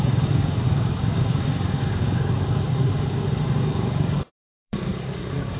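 Steady low engine rumble. It cuts out completely for half a second about two-thirds of the way through, then a quieter background carries on, broken by one sharp click.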